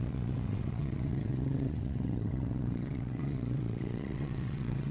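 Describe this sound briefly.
Motorcycle engine running at low road speed, heard from the rider's seat, its pitch rising and falling as the throttle opens and closes in slow traffic.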